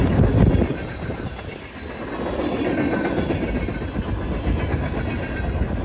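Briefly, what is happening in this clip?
Freight cars of a CSX manifest train (tank cars, boxcars, gondolas) rolling past at speed: a heavy, continuous rumble of steel wheels on rail that swells and dips as the cars go by.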